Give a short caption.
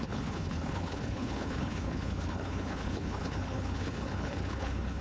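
Cessna 152's Lycoming O-235 four-cylinder engine and propeller droning, heard inside the cockpit.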